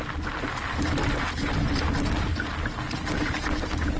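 Electric mountain bike rolling downhill over a dirt singletrack: continuous tyre rumble on the trail, with the bike rattling in irregular clicks and knocks over bumps, the loudest jolt about a second in. Wind rumbles on the microphone underneath.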